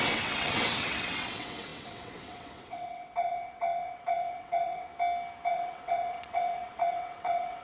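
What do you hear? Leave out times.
A freight train passes at speed with a loud, continuous rush of wheels and wagons and a clickety-clack over the rail joints.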